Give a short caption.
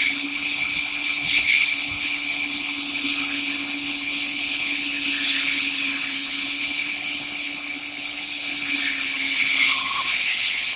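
A woodworking machine runs steadily on a long timber being shaped into a temple flagstaff, with a low steady hum under an even high hiss.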